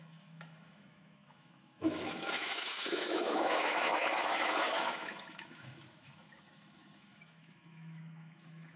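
Crane Plumbing Whirlton toilet on a flushometer valve flushing: a sharp start about one and a half seconds in, then a loud rush of water for about three seconds that falls away quickly as the valve shuts.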